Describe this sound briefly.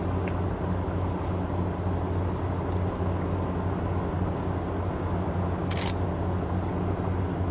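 Diesel engines of heavy-haul tractor units idling with a steady low hum.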